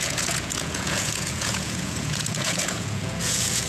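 Thin plastic bag crinkling and crackling in irregular bursts as it is handled and opened, over a steady low hum.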